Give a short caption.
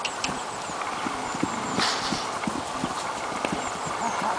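Hooves of a mare and her colt foal trotting on grass: soft, irregular thuds with a few sharper clicks.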